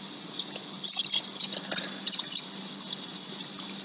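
Pizza being bitten and chewed close to the microphone: irregular soft crunches and wet mouth clicks, the loudest about a second in and around two seconds in.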